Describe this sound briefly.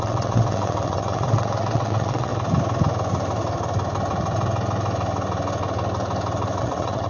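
Tractor engine running steadily at an even speed, with a few short low thumps.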